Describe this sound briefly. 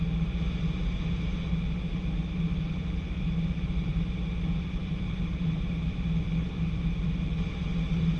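Engine of a small training aircraft in flight, heard inside the cockpit: an unbroken low drone at constant power, with a thin steady high whine over it.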